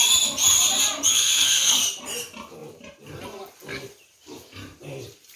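Pigs squealing: three loud, high-pitched squeals in the first two seconds, followed by a run of short low grunts about every half second.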